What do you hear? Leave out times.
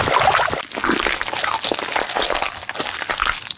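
Wet muddy water sloshing and squelching: a run of small irregular splashes and drips as a body slides through shallow mud.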